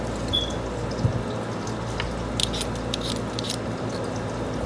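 Vegetable peeler scraping the skin off a raw russet potato, several quick short scrapes a little past the middle, over a steady background hum.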